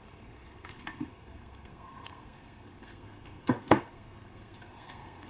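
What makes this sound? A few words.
USB plug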